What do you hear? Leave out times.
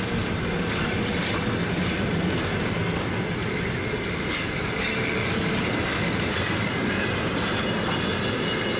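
Russian passenger train coaches rolling past at low speed as the train pulls out, a dense rumble of wheels on rails with irregular clacks over the rail joints.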